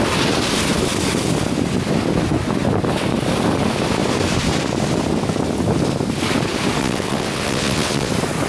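Wind buffeting the microphone over the wash of sea waves, a steady, fairly loud noise.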